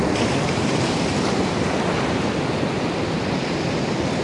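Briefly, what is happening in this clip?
Atlantic Ocean surf breaking on a sandy beach and washing up the shore: a steady rush of waves.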